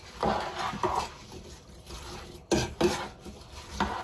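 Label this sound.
stirring spoon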